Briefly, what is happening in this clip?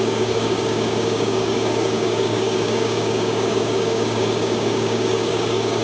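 Eureka Lightspeed 4700 upright vacuum cleaner running steadily.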